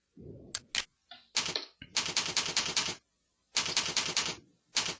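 Typing on a computer keyboard in several short runs of rapid keystrokes, after two sharp single clicks about a second in.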